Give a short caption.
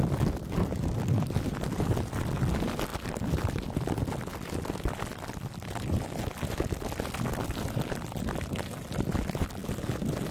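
Hands rubbing and crinkling plastic wrap over a microphone's grille, right against the mic: a loud, continuous crackle full of fine clicks, with a deep rumble from the handling.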